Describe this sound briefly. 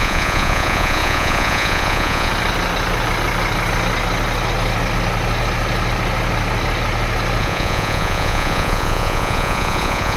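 Scania R310's turbocharged diesel engine idling steadily, growing louder as the cab is approached.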